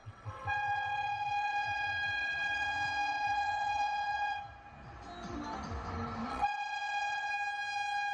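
Indian Railways electric locomotive hauling the Kota Jan Shatabdi Express sounds its horn in one long steady blast of about four seconds, then a second long blast starting about six seconds in, over the low rumble of the approaching train.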